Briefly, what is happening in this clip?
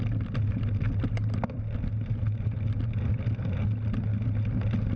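Steady rushing wind noise and rumble on a cyclocross bike's mounted action camera as the bike rolls fast over a dirt course, with a few sharp clicks and knocks scattered through.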